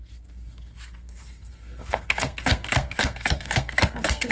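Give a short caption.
Deck of tarot cards being shuffled by hand.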